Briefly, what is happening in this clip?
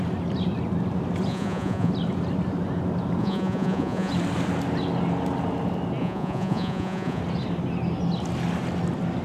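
Lakeshore ambience: small waves lapping on a stony shore over a steady low hum from a distant motor, with many short high ticks scattered throughout.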